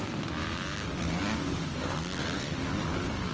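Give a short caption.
Motocross bikes racing on a dirt track, their engines revving hard with the pitch climbing and dropping again and again as riders open and shut the throttle.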